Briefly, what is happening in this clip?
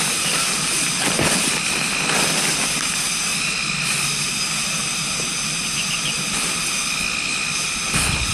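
Steady high outdoor hiss made of several held tones.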